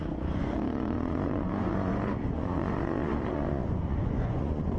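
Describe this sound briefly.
Motocross dirt bike engine revving hard and dropping back as it is ridden, its pitch rising and falling with the throttle and gear changes.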